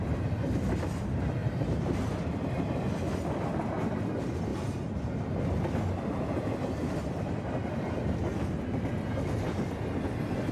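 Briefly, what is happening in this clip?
Double-stack container well cars of a freight train rolling past at speed: a steady rumble of steel wheels on rail, with a repeated clickety-clack of wheels over rail joints.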